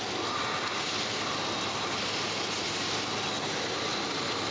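Automatic yarn winding machine running, rewinding yarn from small cops onto large bobbins: a loud, steady mechanical whir with a faint high tone through it.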